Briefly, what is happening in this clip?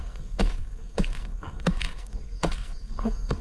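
A blade chopping into a dead coconut trunk to open up a stingless bee nest inside.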